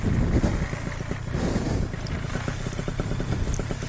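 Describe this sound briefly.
Paramotor engine running as the wing is pulled up overhead for launch, with wind buffeting the microphone.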